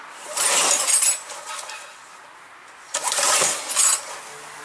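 Craftsman Gold self-propelled lawn mower being pull-started: two rips of the recoil starter cord, each a noisy whir about a second long, about two seconds apart. The engine, which has sat unused for a long time, does not catch.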